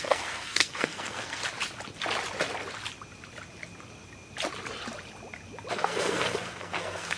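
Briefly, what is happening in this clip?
Sloshing and splashing of someone wading through shallow lake water, in bouts, ending with splashing as a catfish is let go into the water. A steady high chirring of insects carries on faintly in the quieter gaps.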